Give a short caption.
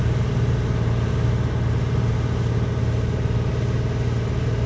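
Bizon Z056 combine harvester working in spring barley: its diesel engine and threshing machinery run steadily while it drives away, the sound slowly fading.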